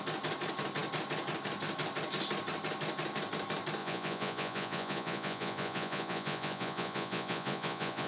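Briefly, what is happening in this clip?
CNY E900 computerized embroidery machine stitching at a fast, steady rhythm.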